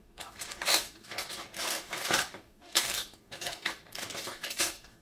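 Silicone pastry brush beating egg wash in a small glass bowl, giving a run of irregular clicks and scrapes against the glass.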